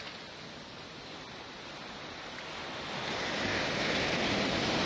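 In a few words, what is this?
ocean surf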